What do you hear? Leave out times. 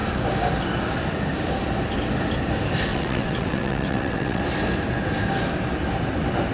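Electric commuter train running through a station, heard from inside the car: a steady rumble of wheels on rail, with a few faint high squeals.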